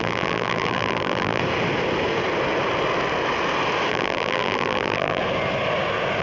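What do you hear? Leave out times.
Lockheed Martin F-35B Lightning II's Pratt & Whitney F135 jet engine running loud and steady as the fighter flies low overhead.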